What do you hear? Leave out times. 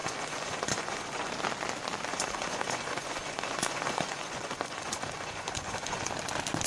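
Steady rain pattering.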